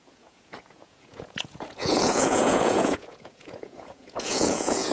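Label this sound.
noodle slurping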